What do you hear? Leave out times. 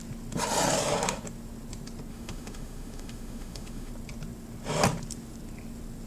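Light tapping and scratching of a stylus on a tablet screen while handwriting, over a steady low hum.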